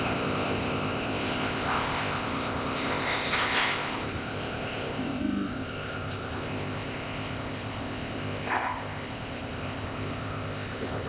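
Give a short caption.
Steady drone of heavy machinery running, a constant engine-like hum.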